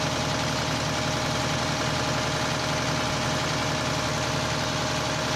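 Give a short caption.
Pump set running: a steady, loud machine hum with a constant mid-pitched tone over it.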